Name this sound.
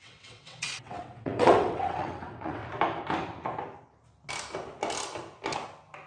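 metal parts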